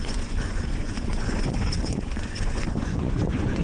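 Wind buffeting an action camera's microphone as a mountain bike descends a dirt trail, over a steady rumble of tyres on the ground. Short knocks and rattles from the bike running over bumps come through the rush.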